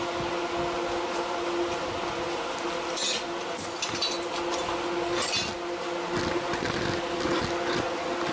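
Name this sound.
hammer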